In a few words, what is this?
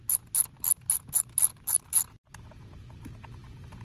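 ratchet wrench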